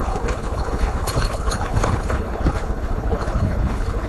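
Suzuki DR dual-sport motorcycle's single-cylinder four-stroke engine running steadily under way off-road, with a few sharp knocks about one and two seconds in.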